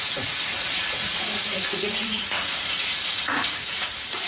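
Ginger and garlic sizzling in hot oil in a pan, stirred with a spatula; a few sharper scrapes of the spatula on the pan in the second half.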